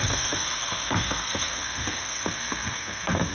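Swiss chard stems sizzling in a frying pan while a wooden spatula stirs them, scraping and knocking against the pan. The two loudest knocks come about half a second in and near the end.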